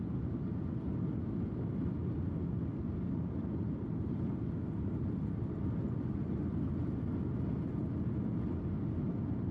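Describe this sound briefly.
Steady low road and tyre rumble heard inside a car's cabin while it cruises at freeway speed.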